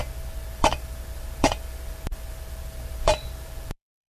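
Sharp single knocks on wood, four of them at uneven spacing, standing in for a black woodpecker pecking a tree trunk, over a steady background hiss and faint hum. The sound cuts off abruptly near the end.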